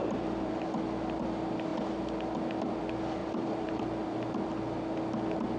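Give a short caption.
Light, irregular clicks and taps of a pen stylus on a tablet surface while words are handwritten, over a steady hum.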